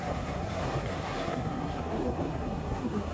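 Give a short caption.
Quad bike engine running on the move, its pitch falling and rising with changes in speed, over a steady road noise.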